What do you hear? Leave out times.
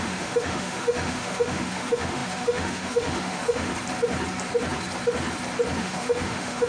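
Diamond 22 HP horizontal stationary diesel engine ('kala engine') running steadily at slow speed.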